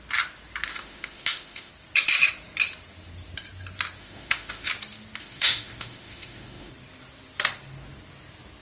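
Scattered sharp plastic clicks and short scrapes from handling a UKB-500 mini wireless keyboard as its battery cover is fitted back over the Li-ion battery and pressed shut. The loudest click comes about five seconds in.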